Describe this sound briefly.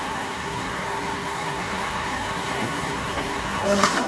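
Weiler DZ 42 CNC lathe running with a steady machine hum.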